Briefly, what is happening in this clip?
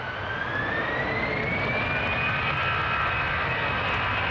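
Airbus A319's twin turbofan engines spooling up to takeoff thrust.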